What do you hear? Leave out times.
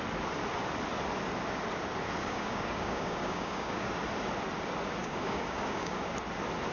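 A machine running steadily, a constant noise with a thin high whine on top.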